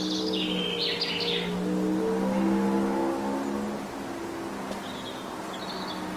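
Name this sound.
bird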